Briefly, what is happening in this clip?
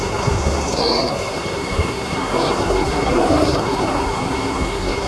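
Outdoor ambience.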